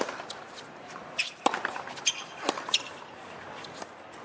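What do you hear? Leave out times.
Tennis ball struck back and forth in a long rally on a hard court.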